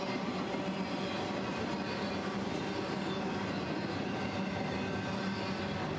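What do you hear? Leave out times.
Freight train cars, double-stack containers and piggyback trailers, rolling past close by: a steady, loud run of steel wheels on rail, with a layer of thin steady ringing tones over the rumble.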